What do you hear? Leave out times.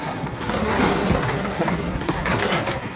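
Steady low rumble and noise with occasional knocks and rustling, as plastic-wrapped packs and jerrycans are handled while unloading a cargo plane's hold.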